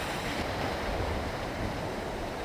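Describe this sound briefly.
Sea surf washing and breaking against the rocks below, a steady rushing noise with low rumbling wind buffeting the microphone.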